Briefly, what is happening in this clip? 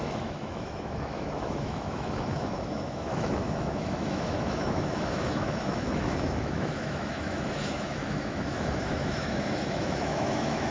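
Turboprop engines of a line of taxiing C-130 Hercules transports running steadily, the lead aircraft a C-130J with six-bladed propellers.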